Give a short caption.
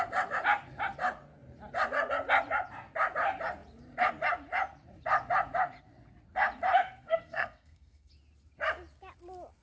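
Dogs barking at each other in a confrontation.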